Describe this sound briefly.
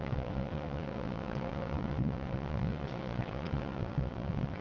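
A Splashtours amphibious bus cruising on the river, heard as a faint steady hum under the wash of water.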